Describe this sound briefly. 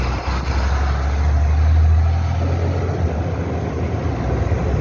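Engine and road noise heard from inside the cab of a moving heavy vehicle.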